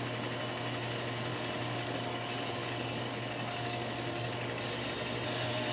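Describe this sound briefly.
Bandsaw running and cutting a curve through a thick glued-up hardwood board of purpleheart, maple and bloodwood strips. A steady motor-and-blade whine whose pitch dips briefly a few times as the blade is fed into the wood.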